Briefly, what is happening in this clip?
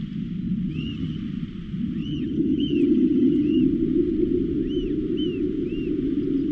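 American oystercatcher giving about a dozen short, loud piping calls at irregular intervals, each note quickly rising and falling in pitch.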